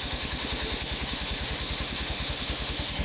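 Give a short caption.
Engine-driven homemade circular table saw running steadily while its blade rips coconut-wood planks. The engine's fast even pulse runs throughout.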